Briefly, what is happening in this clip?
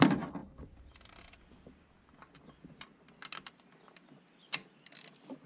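Socket ratchet clicking.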